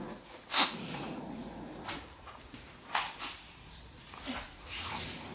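A kitten growling low while carrying off a plush wand toy, with a few sharp knocks and scuffles of paws and toy on the floor.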